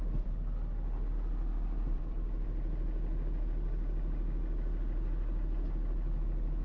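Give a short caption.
Peterbilt 340 truck's diesel engine idling steadily in neutral, heard from inside the cab.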